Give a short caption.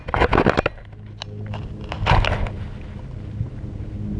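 Dense scratching, rubbing and crunching from a collar-mounted GoPro brushing against a Welsh Springer Spaniel's fur and gritty granite as the dog noses along the rock.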